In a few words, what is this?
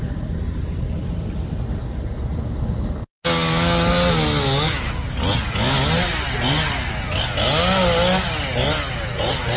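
chainsaw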